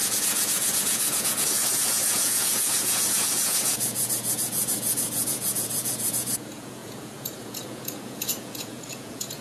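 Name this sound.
sandpaper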